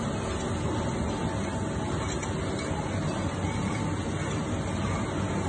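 Numax-3 mustard oil screw expeller running: a steady mechanical drone with a faint constant hum.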